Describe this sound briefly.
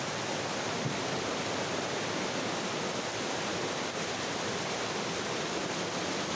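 Muddy floodwater rushing down a street in a fast torrent.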